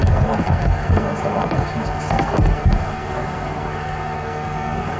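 Steady electrical hum from the recording setup. During the first three seconds there are scattered sharp clicks and low knocks from computer keyboard and mouse use, then only the hum remains.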